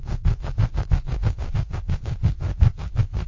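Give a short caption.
ASMR ear-pick sounds on a binaural dummy-head mic.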